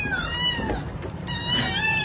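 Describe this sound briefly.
Cat meowing.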